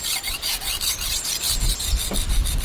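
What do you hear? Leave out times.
A knife blade being stroked back and forth on a whetstone.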